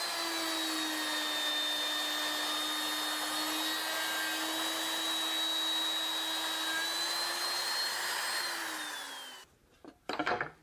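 Router running with a steady high whine as a 1/2-inch pattern bit cuts a shallow slot in maple along a template. About nine seconds in it is switched off and spins down, followed by a few knocks as it is set down on the bench.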